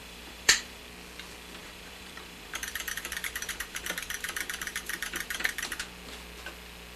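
A single sharp click about half a second in, then a fast, faint clatter of small clicks for about three seconds as a hand-built accelerometer box with a brass slug and micro switches is handled and pressed onto a metal-edged plastic drive box.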